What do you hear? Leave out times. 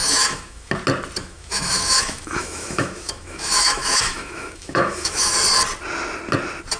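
Metal bench plane taking shavings off wood in repeated push strokes. Each stroke is a short hiss of the iron slicing the surface, about a dozen in all, unevenly spaced with brief pauses.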